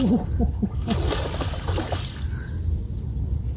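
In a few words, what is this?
fish splash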